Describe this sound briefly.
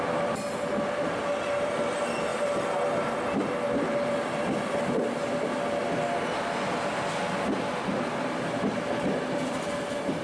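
Intercity Notte passenger coaches rolling past: a steady rumble with repeated clatter of wheels over the rail joints.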